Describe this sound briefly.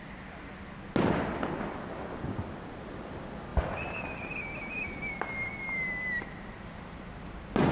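Two whistling aerial firework shells, one after the other: each goes off with a short thump.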